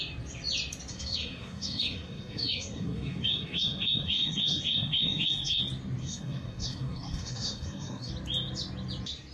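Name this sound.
bird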